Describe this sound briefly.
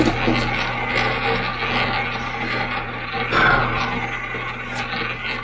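Roulette ball rolling around the track of a spinning double-zero roulette wheel, a steady rolling sound that slowly fades.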